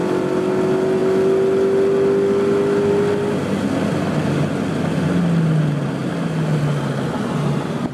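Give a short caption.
Ford Mustang Mach 1 engine at wide-open throttle on a launch.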